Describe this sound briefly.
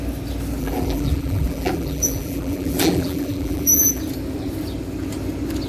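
Outdoor ambience.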